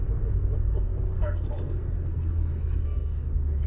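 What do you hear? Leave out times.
Inside the cabin of a Mitsubishi Lancer Evolution IX on the move: a steady low engine and road hum.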